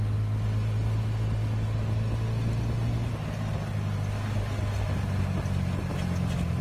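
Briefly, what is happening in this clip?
Go-kart's engine running steadily as it drives.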